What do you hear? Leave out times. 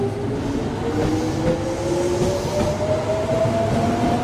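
Tobu 9000 series ten-car electric train pulling away from a station platform.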